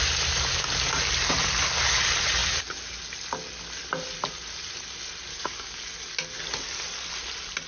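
Lamb pieces in ginger-garlic paste frying in a nonstick pan while being stirred with a wooden spatula. The sizzle is steady and fairly loud at first, then drops suddenly to a softer sizzle about two and a half seconds in. A few light knocks of the spatula against the pan follow.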